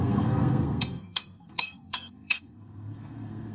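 Five quick ringing metal-on-metal blows, about a third of a second apart, typical of a hammer striking steel leaf-spring parts. They follow a low steady rumble that drops away about half a second in.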